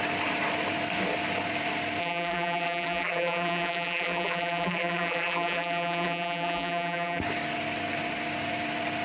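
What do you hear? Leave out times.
Boiled black chickpeas frying in oil and spices in a nonstick wok: a steady low sizzle over a faint steady hum.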